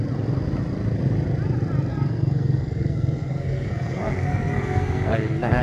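A motorbike engine running steadily close by, with people's voices coming in from about four seconds in.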